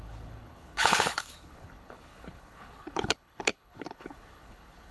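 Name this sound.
airsoft gun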